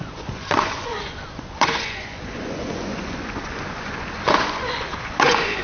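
Tennis ball struck by rackets during a rally, four sharp hits a second or more apart, with a longer gap between the second and third.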